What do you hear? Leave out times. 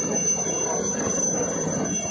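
A steady high-pitched ringing tone over a continuous mix of outdoor background noise.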